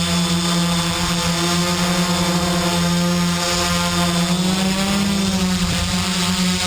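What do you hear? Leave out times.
Quadcopter's electric motors and propellers running in flight, a steady buzzing hum heard close from the GoPro mounted on the craft.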